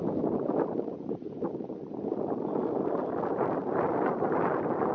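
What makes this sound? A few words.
wind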